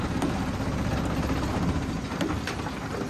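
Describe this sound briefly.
Stone jaw crusher running with a steady mechanical drone, with rock cracking and knocking in the jaws.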